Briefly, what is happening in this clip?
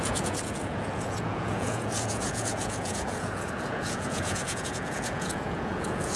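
A hand rubbing and pushing through thick turfgrass into the soil close to the microphone: steady rustling and scraping, with bouts of gritty crackling as the fingers grind against gravel in the soil.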